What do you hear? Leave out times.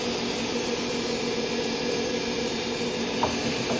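Wood lathe running with a steady motor hum while a turning tool cuts a taper into a spinning wooden mallet handle, a continuous rushing cut over the hum.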